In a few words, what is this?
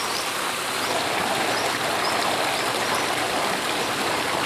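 stream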